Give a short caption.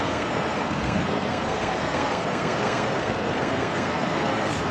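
Welding arc on a steel barrel grill.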